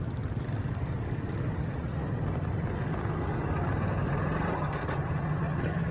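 Motorcycle engine running steadily while under way, a low hum that grows slightly louder about three and a half seconds in.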